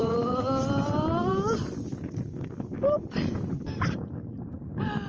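A woman's voice drawing out one long "boooop" that rises slowly in pitch for about two seconds, followed by wind rumbling on the microphone and a few short vocal sounds near the end.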